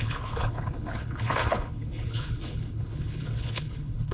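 Thin plastic packaging crinkling and rustling as it is handled and pulled off a toy, with a few sharp crackles about one and a half seconds in.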